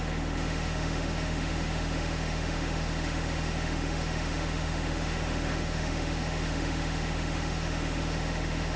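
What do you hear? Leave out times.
John Deere 1025R compact tractor's three-cylinder diesel engine running steadily at idle.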